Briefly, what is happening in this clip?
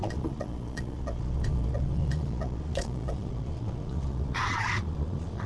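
Car driving in traffic, heard from inside the cabin: a steady engine and road hum.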